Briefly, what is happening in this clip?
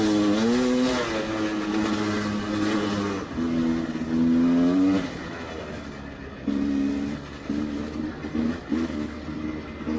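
Sherco enduro dirt bike engine under hard riding, revving up and down over and over as the throttle opens and shuts, with brief drops where it comes off the gas.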